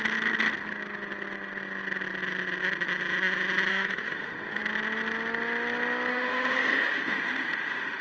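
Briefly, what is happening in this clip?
Motorcycle engine pulling through the revs.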